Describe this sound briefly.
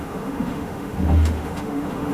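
Ride noise inside a 24-series sleeper coach running at speed.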